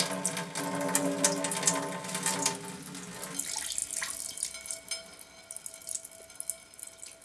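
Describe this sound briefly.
Water running out of an upturned plastic water bottle into a stainless steel sink, a steady splashing stream. The bottle has partly frozen into slush after being supercooled, and the liquid left in it is what drains out.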